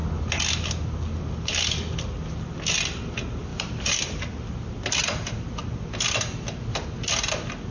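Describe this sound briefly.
Socket ratchet loosening the nut on a rear-shock lower mounting bolt.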